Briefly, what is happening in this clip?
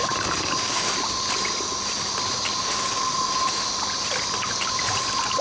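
A steady high-pitched insect chorus.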